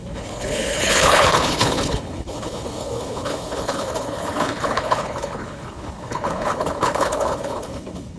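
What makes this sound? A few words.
reel mower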